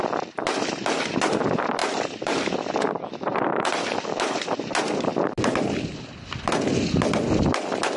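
Several M4 carbines firing on a firing line: sharp single shots, about two to three a second, overlapping irregularly between shooters, with a brief lull about five and a half seconds in.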